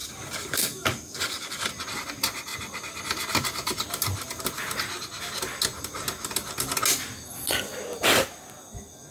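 Small screwdriver scraping and picking at hardened dirt in an embroidery machine's metal mechanism: faint scratching and ticking, with a few sharper clicks near the end and one loud knock about seven and a half seconds in.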